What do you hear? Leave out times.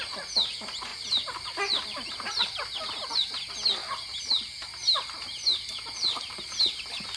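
Domestic chickens clucking.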